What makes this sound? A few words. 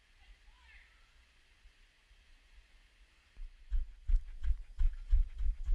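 creek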